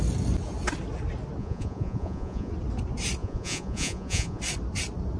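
Fishing reel being cranked to take up line after a cast: a rasping whir repeating about two to three times a second, starting about two and a half seconds in, over a low steady rumble of wind on the microphone.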